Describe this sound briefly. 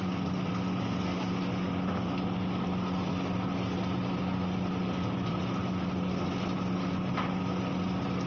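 A steady mechanical drone with an unchanging low hum, from kitchen machinery running, with a few faint clicks.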